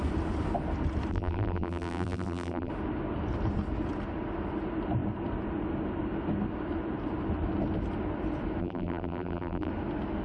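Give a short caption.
Steady in-cabin sound of a car cruising on an expressway: road and tyre noise with a constant low engine hum.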